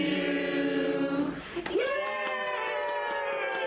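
Voices singing in long held notes: a lower note for the first second and a half, then, after a sharp click about two seconds in, a higher note held steadily.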